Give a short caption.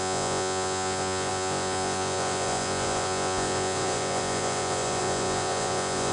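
Electric kitchen mixer running steadily with an even motor hum, mixing cake batter.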